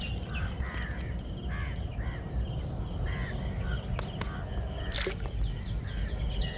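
Birds calling repeatedly, short rising-and-falling calls about twice a second, over a steady low rumble. A single sharp click a little over four and a half seconds in.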